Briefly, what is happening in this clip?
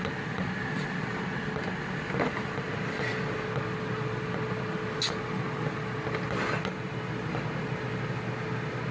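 CruxGG Trizone air fryer running while it cooks.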